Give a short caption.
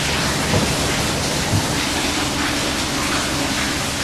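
Steady hiss of falling water, like rain.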